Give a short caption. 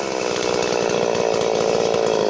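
Large two-stroke Farmertec Holzfforma chainsaw at full throttle cutting a round off a big dry hardwood log, its pitch sagging and recovering under load.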